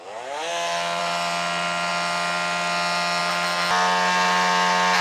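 Small handheld power tool starting up off camera with a rising whine, then running steadily while cutting into a plastic controller box, with a slight change in pitch about two-thirds of the way through; the plastic is being cut hard enough to melt.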